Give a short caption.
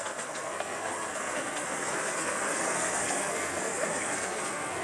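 Miniature steam train running past close by, its carriages rolling over the rails with clicks from the wheels on the track joints.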